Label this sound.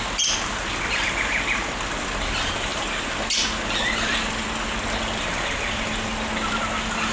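bird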